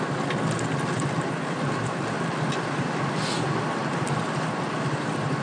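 Steady rush of wind on the microphone with a low steady rumble of riding through traffic, and a short hiss about three and a half seconds in.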